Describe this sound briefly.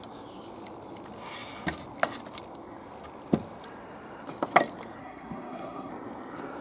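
Light clicks and taps of hands handling the small brass fittings of a model live-steam traction engine.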